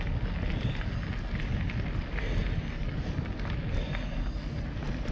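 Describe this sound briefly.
Mountain bike ridden fast along a dirt singletrack: steady wind rumble on the microphone, with tyre noise and frequent short clicks and rattles from the bike over the trail.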